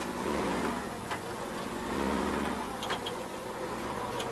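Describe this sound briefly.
Dubbed-in heavy truck engine sound, revving up and easing off in several surges as it tows a pickup out of the mud, over a low steady rumble.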